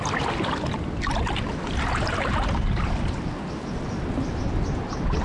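Shallow seawater sloshing and splashing in irregular bursts as someone wades through it, over a steady low rumble.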